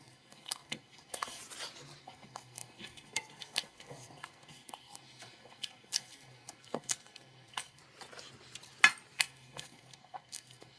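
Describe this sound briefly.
Close-miked eating by hand: wet chewing and lip smacks, with fingers scraping and clicking against stainless steel plates as rice is mixed and scooped.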